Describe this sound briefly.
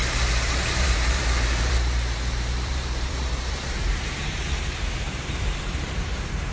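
Heavy rain hissing on a car's roof and windscreen, heard from inside the cabin, over a steady low engine hum as the car drives through a flooded street.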